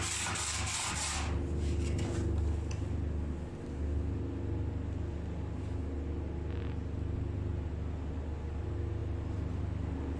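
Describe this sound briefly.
A flat brass cross cutout rubbed by hand back and forth on a sheet of sandpaper, smoothing its face: a rasping scrape in rapid, even strokes.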